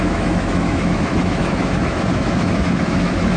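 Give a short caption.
McCormick 6.7 L six-cylinder diesel tractor engine idling steadily.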